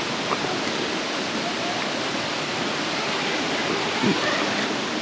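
Steady rushing of a river flowing past the campsite.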